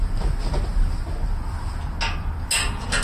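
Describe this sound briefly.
Metal clanks and knocks as a salt spreader is taken off a Gravely walk-behind tractor.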